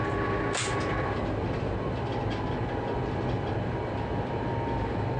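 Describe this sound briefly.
Diesel locomotive heard from inside its cab while hauling a freight train: a steady low engine hum with a whine that slowly drifts in pitch, and a few sharp clicks.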